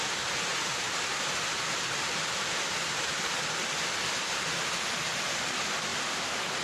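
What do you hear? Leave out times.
Creek water rushing steadily, a continuous even rush.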